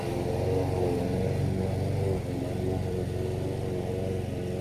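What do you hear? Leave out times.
Petrol rotary lawn mower engine running steadily while cutting grass, its pitch wavering slightly under load.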